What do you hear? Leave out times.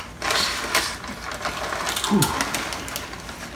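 Plastic chip bag crinkling as hands reach in and pull out pieces.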